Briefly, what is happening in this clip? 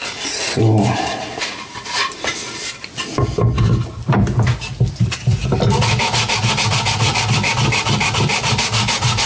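A Japanese pull saw cutting a softwood board by hand, in bouts of rapid strokes with short pauses between.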